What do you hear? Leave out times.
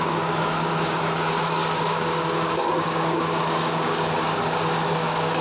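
Steady mechanical hum and hiss of a running motor.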